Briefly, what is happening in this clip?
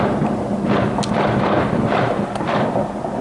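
New Year's fireworks going off.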